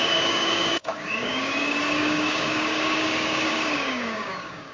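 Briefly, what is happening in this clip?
Electric hand mixer running with a steady whine as its beaters mix flour into pancake batter in a steel bowl.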